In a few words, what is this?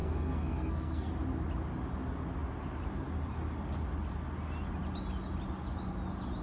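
airplane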